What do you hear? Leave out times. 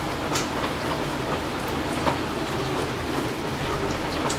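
Steady rain, an even hiss with individual drops tapping and dripping close by at irregular intervals.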